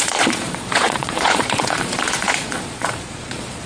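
Clear plastic parts bag crinkling as it is handled, in irregular crackly bursts that stop about two-thirds of the way through.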